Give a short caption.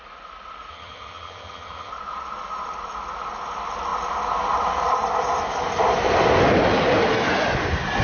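Electric locomotive-hauled passenger train approaching and passing at speed.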